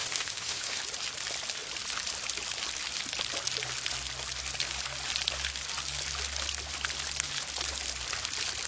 Sound effects > Natural elements and explosions
250710 20h24 Esperaza Place de la laïcité - NW edge - Top of fountain - MKE600
Subject : Recording the fountain from Place de la laicité in Esperaza. Here focusing on top of the fountian. Sennheiser MKE600 with stock windcover P48, no filter. Weather : Processing : Trimmed in Audacity.
2025, Aude, Hypercardioid, MKE-600, MKE600, FR-AV2, Juillet, Shotgun-microphone, Single-mic-mono, 11260, Esperaza, top, output, Tascam, Shotgun-mic, July, Sennheiser